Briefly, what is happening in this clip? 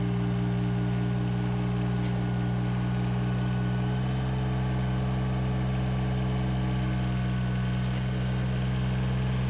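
A John Deere compact tractor's diesel engine running steadily while its front loader handles a chained log.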